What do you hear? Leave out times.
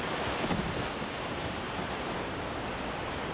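Whitewater river rapids rushing steadily around the canoe, with wind buffeting the microphone.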